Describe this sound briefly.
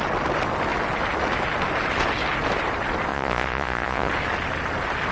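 Steady wind rushing over the microphone of a moving cruiser motorcycle, with the motorcycle's engine and road noise underneath.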